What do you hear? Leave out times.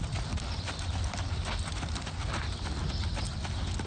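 Hoofbeats of a sorrel American Quarter Horse gelding loping on sand, a run of soft thuds over a steady low rumble.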